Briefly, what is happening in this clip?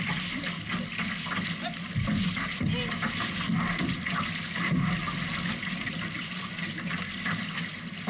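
Outrigger canoe crew paddling hard: paddle blades splashing into the water and water rushing along the hull.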